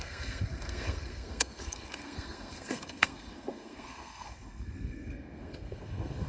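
Tour skates gliding and scraping over clear black ice, a steady rushing rumble, with a few sharp clicks against the ice and wind on the microphone.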